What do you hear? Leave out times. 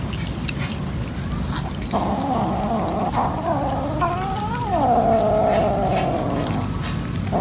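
A cat yowling while crowded in at food.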